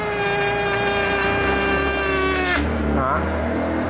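Electric arc drawn across the output of a 16D electrofishing inverter during a spark test: a steady buzzing whine with a hiss over it, its pitch sagging slightly, cutting off suddenly a little under three seconds in.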